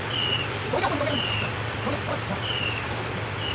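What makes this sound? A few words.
bird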